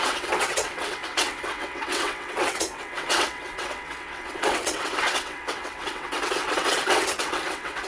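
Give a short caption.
Electric case feeder running, with brass .308 Winchester cases clattering and rattling continuously in its bowl as they are fed into the drop tube.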